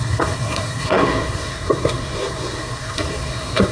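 Five sharp knocks at uneven intervals, the loudest about a second in: the valve cover of a Mitsubishi 2.4 L SOHC engine being set back onto the cylinder head.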